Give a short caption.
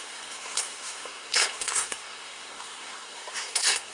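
Metal tweezers and a small circuit board being handled on a tabletop while a resistor is fitted into the board.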